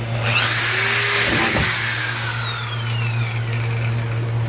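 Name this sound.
power drill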